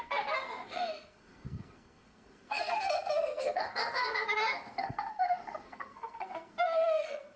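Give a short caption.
A young girl giggling and laughing in repeated high-pitched bursts.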